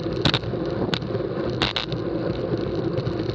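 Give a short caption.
Road bike rolling fast on a concrete road, heard from a camera mounted on the bike: a steady rumble of tyres and rushing air.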